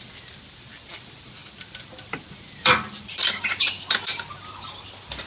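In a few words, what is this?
metal parts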